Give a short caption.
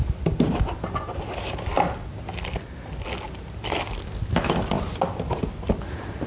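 Handling noise from a plastic angle-grinder dust shroud and its cardboard packing box: scattered clicks, light knocks and rustles.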